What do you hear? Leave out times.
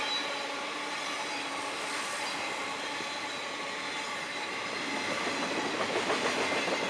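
Florida East Coast Railway freight train's intermodal cars rolling past close by, steel wheels running on the rails. Several high-pitched wheel squeals drift in pitch over a continuous rolling rumble.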